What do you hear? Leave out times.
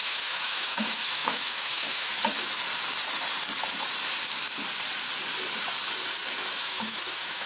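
Thin slices of raw beef sizzling in hot oil with sliced onions in a non-stick frying pan, being stir-fried with a wooden spatula. A steady loud hiss runs throughout, with small ticks and scrapes from the spatula and spitting fat.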